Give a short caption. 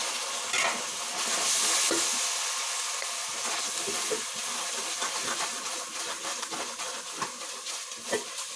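Onions and spices sizzling in hot oil in a metal pot, stirred with a wooden spatula that now and then knocks and scrapes against the pot.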